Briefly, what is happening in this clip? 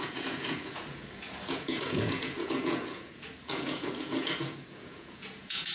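Fork and knife scraping and clinking against a plate in three bouts of scraping.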